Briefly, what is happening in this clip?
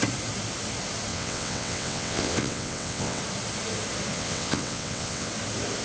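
Threadfin fish being cut into steaks with a cleaver on a thick wooden chopping block.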